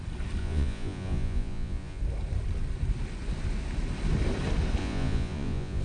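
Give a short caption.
Wind buffeting the microphone in a steady low rumble, over sea waves washing and splashing against breakwater rocks.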